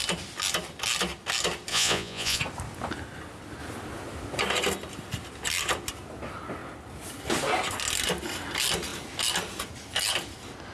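Ratchet wrench clicking in quick strokes as an exhaust tip clamp is tightened: a steady run of strokes for about three and a half seconds, a short pause, then several shorter bursts of clicking.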